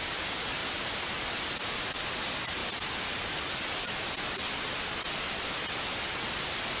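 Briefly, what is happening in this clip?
Steady white noise: an even, unbroken hiss that is strongest in the treble.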